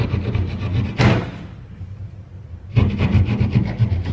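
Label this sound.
handsaw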